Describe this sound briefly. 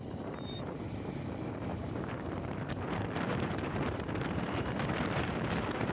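Wind rushing over the microphone of a moving Bajaj Pulsar NS160 motorcycle, with the engine and road noise underneath.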